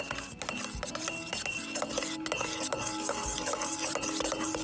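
Metal spoon stirring and scraping pink-tinted PVA glue in a stainless steel bowl, with many quick irregular clinks of spoon against bowl and a faint ringing from the metal. It is the glue being mixed with contact-lens solution until it thickens into slime.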